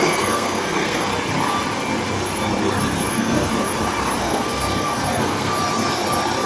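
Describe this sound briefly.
Air ambulance helicopter's turbine engines running on the ground: a steady whine with held high tones over a broad rush.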